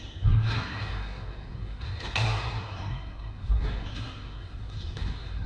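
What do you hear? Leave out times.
Squash rally.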